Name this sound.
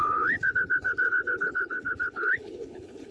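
whistling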